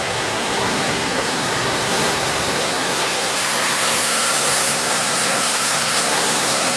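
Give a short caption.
A steady rushing ambient noise with no distinct source.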